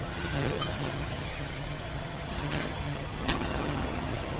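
A CD70-type motorcycle's small single-cylinder engine running against a steady factory din as the bike is ridden onto a roller test bench. Two short sharp knocks come a little past the middle.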